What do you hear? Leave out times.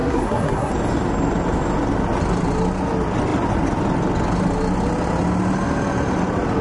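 Detroit Diesel Series 50 inline-four diesel and Allison automatic transmission of a 1996 Nova Bus RTS-06 city bus, heard on board while the bus is under way. The engine runs steadily, and a whine rises and falls in pitch several times as the bus pulls away and slows.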